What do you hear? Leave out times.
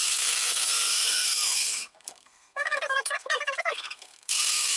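Angle grinder with a Scotch-Brite-type abrasive disc scrubbing rust off steel plate: a steady motor whine over scouring hiss, its pitch wavering as the disc is pressed into the work.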